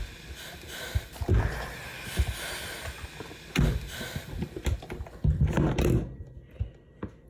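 Knocks and thumps of a clothes iron being pressed on bread and a work boot being handled: single sharp knocks about one and a half and three and a half seconds in, then a quick run of thumps past the middle. A faint steady hiss underneath fades out after the middle.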